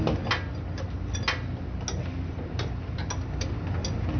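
Irregular sharp metallic clicks and clinks of hand tools working on metal under a car, fitting a power steering pump.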